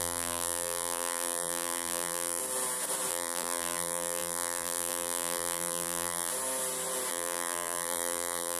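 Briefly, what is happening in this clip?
Pulse-MIG welding arc of a Cebora Pocket Pulse 180 inverter welder running on aluminium: a steady, even buzz with a high hiss.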